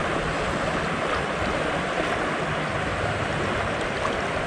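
Shallow creek water rushing steadily over a stony riffle, an even hiss with no breaks.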